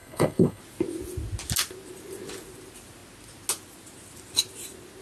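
Light clicks and taps of small acrylic diamond-painting earring pieces being handled and set down, with a faint rustle about a second in; the sharpest click comes about two seconds in.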